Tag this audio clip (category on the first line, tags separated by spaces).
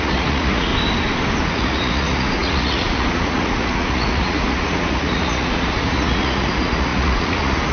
Soundscapes > Nature
nature natural-soundscape artistic-intervention alice-holt-forest soundscape field-recording sound-installation weather-data phenological-recording Dendrophone raspberry-pi modified-soundscape data-to-sound